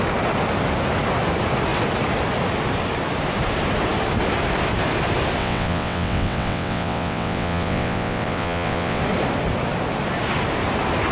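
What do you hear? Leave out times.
Atlantic surf breaking on a sandy beach.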